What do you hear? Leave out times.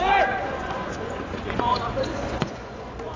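Players' short shouts and calls during a small-sided football game, with the ball being kicked and bouncing on the hard pitch, over a steady low hum.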